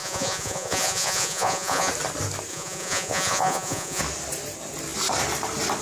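A dog nosing and tugging at crumpled newspaper and a paper tray: paper crinkling and rustling in irregular bursts, with a sharp crackle about three and a half seconds in and another near five and a half.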